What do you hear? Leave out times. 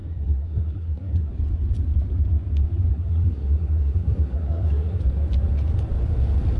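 Steady low wind rumble on an action camera's microphone while cycling.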